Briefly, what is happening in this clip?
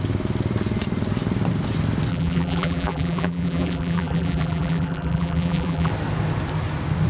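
Ramly burger patties and egg sizzling on a flat-top griddle, with scattered crackling spatters over a steady low rumble.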